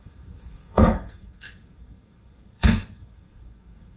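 Two darts striking a bristle dartboard, each a sharp thunk, about a second in and again nearly two seconds later.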